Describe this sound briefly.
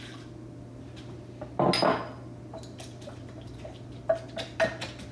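A faint pour of brandy.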